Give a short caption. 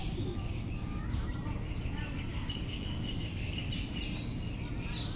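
Small birds chirping: many short, high calls scattered throughout, over a steady low background noise.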